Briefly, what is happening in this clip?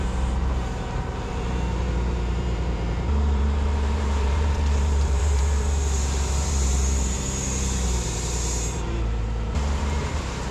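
Heavy loader engine working under load.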